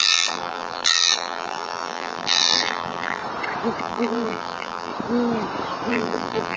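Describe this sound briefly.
Great horned owls at the nest.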